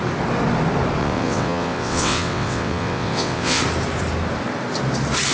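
Handling noise as a press-fitted Delrin bushing is worked up out of the rotary table body: three brief scuffs, the last and loudest near the end, and a small click in the middle.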